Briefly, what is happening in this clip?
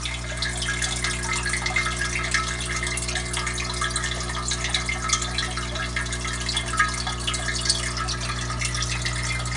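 Aquarium filter running: water splashing and dripping from its outflow into the tank over a steady low hum.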